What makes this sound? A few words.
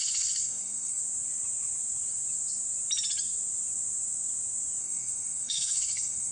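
woodpecker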